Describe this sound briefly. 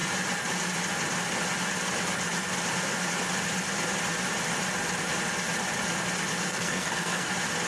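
6LN-120 rice huller and milling machine running steadily while milling rice: a loud, even machine noise with a steady hum.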